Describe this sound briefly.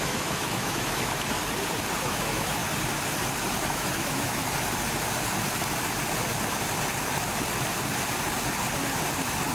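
Water falling and splashing steadily from a garden wall fountain, thin streams running down a mossy rock face.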